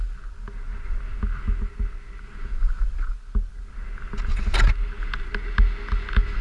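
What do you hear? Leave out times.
Wind buffeting an action camera's microphone during a fast ski descent, with skis hissing through powder snow and scattered knocks.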